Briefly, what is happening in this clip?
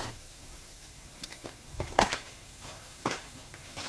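Wrapping and packaging of a basketball card box being torn open and handled: faint, irregular crinkles and short rips of plastic and cardboard.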